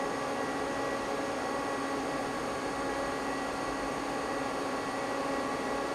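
Steady hum of a powered-up Mazak CNC lathe standing idle: an even noise with several constant tones through it.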